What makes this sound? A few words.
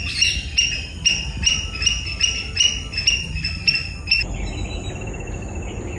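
bird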